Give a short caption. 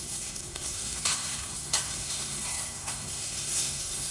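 Vegetables sizzling on a steel teppanyaki griddle while metal spatulas scrape and clink against the plate.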